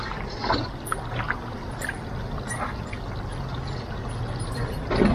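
Hot tub water lapping and trickling close by, over a steady low rumble.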